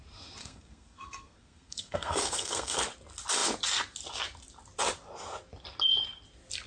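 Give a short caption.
A person eating seafood boil.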